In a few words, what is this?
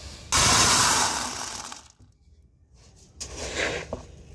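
grain sieve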